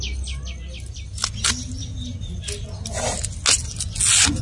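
An onion being peeled and cut with a knife: a few sharp clicks and short crackly scrapes, the loudest a sharp knock about three-quarters of the way through. Birds chirp several times in quick succession at the start.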